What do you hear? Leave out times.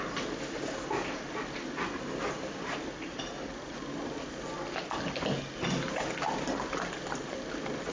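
Bernese mountain dog snatching a sausage off a plate on a kitchen table and chewing it: scattered short wet mouth clicks and smacks.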